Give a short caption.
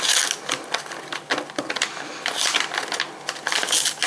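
Brown kraft paper wrapping crinkling and rustling as hands unfold and pull at its folded, taped flaps, a string of small irregular crackles.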